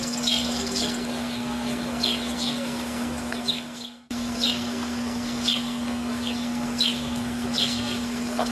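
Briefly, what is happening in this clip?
Mallard ducklings peeping.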